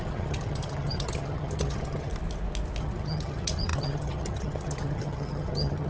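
Bonsai scissors snipping dracaena roots: a run of short, sharp clicks. A few short bird chirps come through now and then over a steady low hum.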